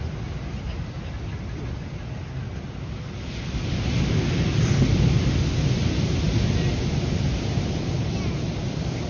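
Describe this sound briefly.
Heavy ocean surf breaking on a black sand beach, with wind buffeting the microphone.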